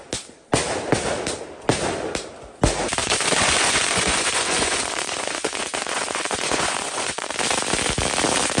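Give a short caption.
A string of firecrackers going off on the ground. First come a handful of separate loud bangs.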